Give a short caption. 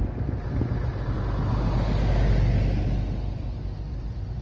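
Heavy trucks driving past, their engine and tyre noise swelling as each one nears.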